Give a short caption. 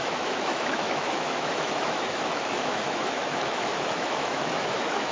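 Water of a small rocky stream running over stones in shallow riffles, a steady even rush with no break.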